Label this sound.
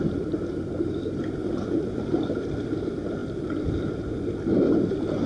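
water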